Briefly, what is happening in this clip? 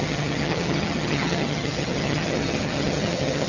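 Freight train of container flatcars and open gondola wagons rolling past, with a steady, loud noise of steel wheels on the rails.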